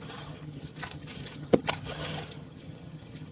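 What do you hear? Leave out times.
Hands crushing dry red dirt chunks into water in a plastic basin and squeezing the gritty mud.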